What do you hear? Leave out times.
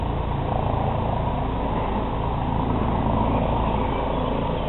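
Helicopter flying overhead at a distance.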